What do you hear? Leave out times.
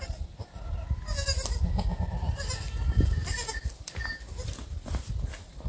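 Goats bleating, a newborn kid and its doe.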